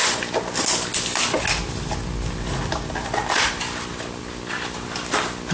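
A HorrorClix figure pack's plastic wrapper being torn open and crinkled by hand: a few sharp, irregular crackles with quieter rustling between them.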